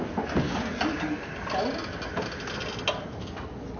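Classroom table and chairs being shifted: a sharp knock at the start, then scattered clunks and scrapes, with low voices in the background.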